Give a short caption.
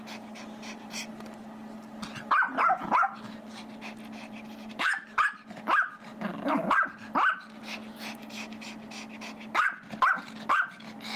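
Small Chihuahua–Yorkshire terrier mix barking sharply and repeatedly in quick runs of several barks with short pauses, play barking because he wants the squeaky toy the other dog is holding. A steady low hum runs underneath.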